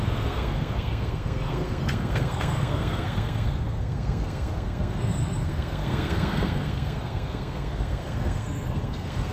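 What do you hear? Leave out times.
Steady street ambience: traffic rumbling past, with indistinct chatter from people around.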